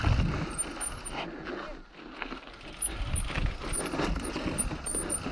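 Mountain bike riding down a rocky trail: tyres crunching over rock and loose stones, with the bike rattling and knocking over the bumps. It goes quieter for a moment about one and a half seconds in, then the clatter picks up again as the bike drops onto rougher rock.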